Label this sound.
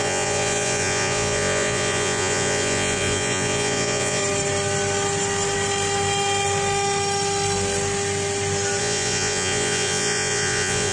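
CNC router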